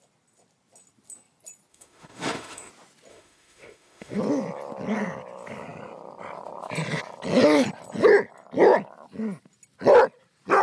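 Dog barking and growling back at its owner: a drawn-out grumbling growl broken by barks, then four short, sharp barks near the end.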